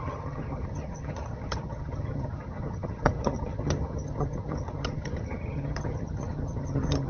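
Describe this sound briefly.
Mountain bike riding over a rough dirt path: a steady low rumble of wind on the microphone and tyres on the ground, with frequent clicks and rattles from the bike over bumps.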